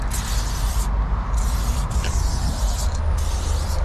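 Aerosol spray paint can hissing in several short bursts with brief breaks between, as silver paint is sprayed onto a metal fence. A steady low rumble runs underneath.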